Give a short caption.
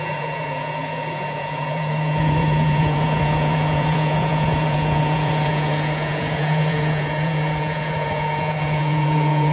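AMMA Q10 CNC router's spindle running as a pointed engraving bit cuts into a plexiglass sheet.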